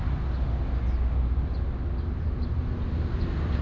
Next to the highway, sound of the birds, Traffic sound